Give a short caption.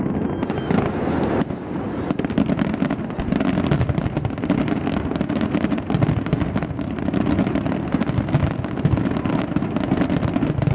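Fireworks display: a dense, continuous barrage of bangs and crackles, one burst running into the next without a pause.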